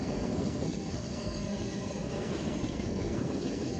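Freight train tank cars rolling past close by: steel wheels running on the rails in a loud, steady rumble.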